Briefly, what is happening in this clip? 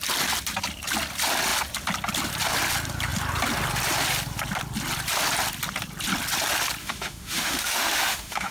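Shallow muddy water splashing and sloshing in irregular bursts, some sharp.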